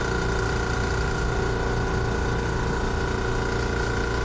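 Air compressor running steadily: a low motor hum with a constant whine over it.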